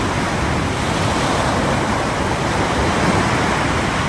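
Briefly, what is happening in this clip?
Small waves breaking and washing up on a sandy beach.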